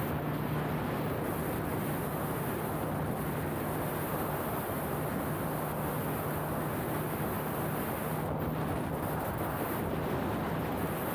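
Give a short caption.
Wind rushing over the helmet-mounted microphone of a motorcycle at steady road speed, with the bike's engine giving a constant low hum underneath.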